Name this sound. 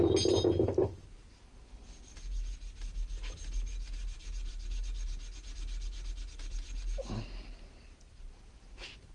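hand tool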